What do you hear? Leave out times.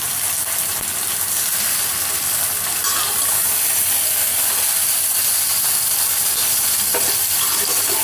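Washed raw chicken sizzling in hot oil with fried onions.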